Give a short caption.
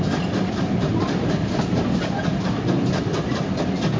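Steam-hauled train's coaches running along the track, heard from an open carriage window: a steady rumble.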